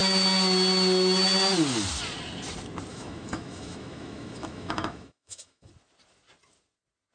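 Random orbital sander running steadily on a steel hatchet head, a hum with a high whine. About two seconds in it is switched off and its pitch falls as the motor winds down. A rough rubbing noise follows, then it cuts off to near silence about five seconds in.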